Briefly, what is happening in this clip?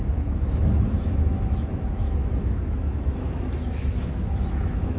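Steady low engine rumble with a constant background of noise and a few faint scattered clicks.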